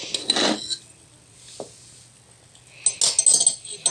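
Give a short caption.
Small ceramic food dishes clinking.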